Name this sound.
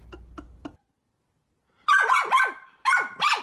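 dog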